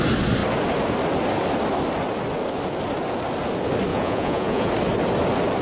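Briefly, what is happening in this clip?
Rough, storm-churned sea surf breaking, with wind noise.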